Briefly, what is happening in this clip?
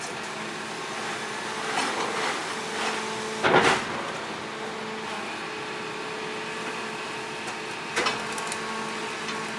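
Crane-equipped garbage truck running, its engine and crane hydraulics giving a steady hum while the lifting bag of a deep-collection waste container is hoisted out.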